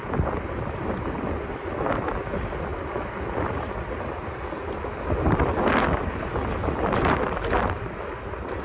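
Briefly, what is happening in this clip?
Wind buffeting the microphone over the road rumble of an electric scooter riding along city pavement.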